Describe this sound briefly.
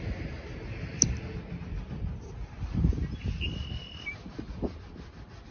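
Wind buffeting the microphone in gusts.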